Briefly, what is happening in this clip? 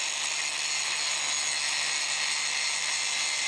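Angle grinder with an abrasive disc grinding a rusty steel pincer half clamped in a vise: a loud, steady, high grinding hiss over the motor's hum.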